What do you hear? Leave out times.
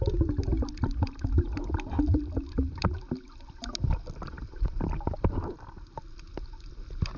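Water sloshing and gurgling around the camera, with many scattered sharp clicks.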